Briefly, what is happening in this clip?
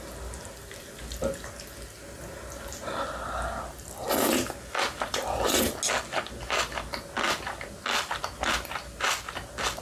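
Close-miked eating: repeated wet slurps of spicy cold buckwheat noodles (bibim naengmyeon) with chewing between them.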